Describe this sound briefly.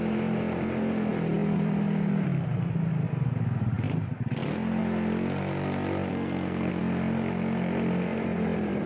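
Yamaha Mio scooter's single-cylinder four-stroke engine, freshly rebuilt with a 58.5 mm bore-up piston and cylinder block.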